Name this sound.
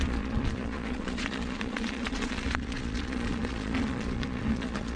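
unicycle tyre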